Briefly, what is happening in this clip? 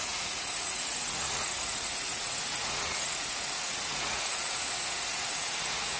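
Power drill running under load, boring a 400 mm bit down into a concrete footing.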